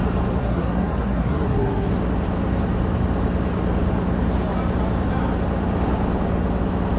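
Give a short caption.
Heavy diesel engine running steadily at a constant speed.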